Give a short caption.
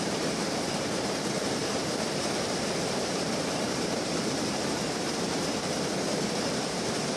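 Shuttleless towel looms running: a loud, steady mechanical clatter that does not let up.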